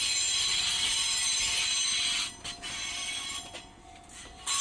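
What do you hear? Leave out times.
Fujikyu 1000-series electric train arriving slowly over curved points, its wheels squealing in several high-pitched stretches.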